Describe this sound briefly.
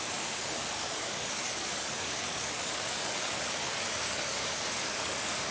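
Yōrō Falls waterfall: a loud, steady rush of falling water.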